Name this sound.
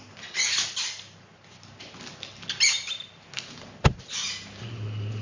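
mouse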